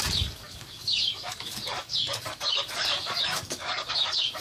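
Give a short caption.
Alectoris partridges scurrying and fluttering their wings during courtship circling.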